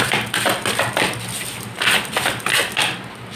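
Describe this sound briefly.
Tarot cards being shuffled by hand.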